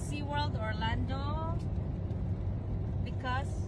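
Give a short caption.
Steady low road and engine rumble inside a moving car's cabin.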